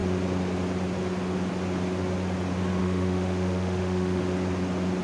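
Steady electric fan running, a low even hum with a rush of air behind it.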